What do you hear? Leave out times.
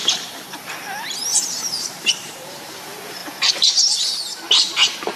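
Infant macaque shrieking in repeated short, high-pitched bursts while its mother grips and handles it, the distress cries of a baby monkey.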